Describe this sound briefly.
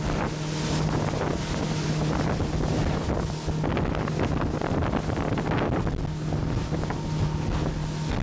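Motorboat engine running steadily at speed, with water rushing and spraying past the hull, irregular slaps as the hull hits the chop, and wind on the microphone.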